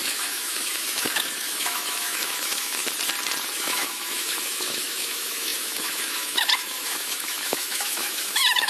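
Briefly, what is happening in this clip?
Water rushing steadily through a brick culvert, heard as an even hiss.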